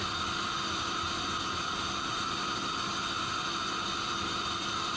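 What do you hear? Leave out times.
A steady, faint hiss with no knocks or clatter.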